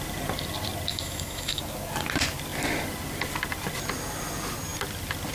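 Scattered small clicks and taps of a hard plastic speedcube piece handled in the fingers, the loudest a little under two and a half seconds in.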